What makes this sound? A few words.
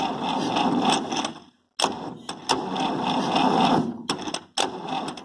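starter motor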